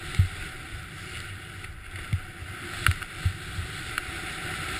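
Snowboard riding through deep powder snow, heard from a camera on the rider: a steady rush of snow and wind on the microphone, with a few low thumps from bumps along the way. The sound cuts off suddenly near the end.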